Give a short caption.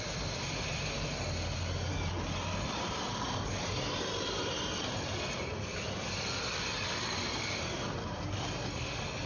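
Radio-controlled drift cars running, their electric motors whining and hard tyres sliding on a smooth stone floor. The sound goes on steadily throughout.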